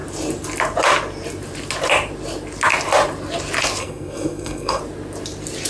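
A hand squeezing and mixing a soft, wet batter with lumps in a bowl: short squelching squishes, roughly one a second, a couple of them close together about two and a half seconds in.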